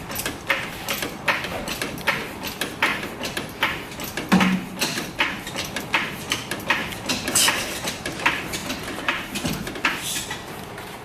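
A jack being worked by a long handle under the rear of a pickup, raising it: regular clicks about two to three times a second, with a heavier clunk about four and a half seconds in.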